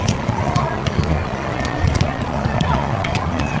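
Soccer balls being kicked and passed on artificial turf: a run of sharp thumps at irregular intervals, several balls struck in quick succession, with players' voices faint in the background.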